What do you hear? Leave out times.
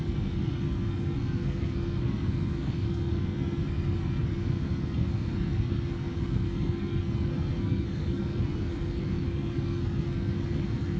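Boeing 777 cabin noise heard from a window seat during the descent: a steady rumble of engines and airflow with a constant low hum running through it.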